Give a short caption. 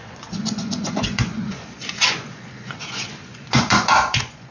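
Kitchen knife cutting on a wooden cutting board.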